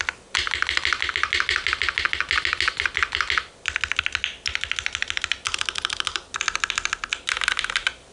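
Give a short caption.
Fast typing on a Plume65 mechanical keyboard: lubed Gateron Ink V1 linear switches on a full aluminum plate under GMK DMG keycaps, a dense, steady stream of key clacks.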